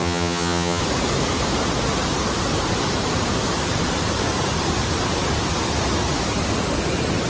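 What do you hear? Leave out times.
Tall waterfall pouring down.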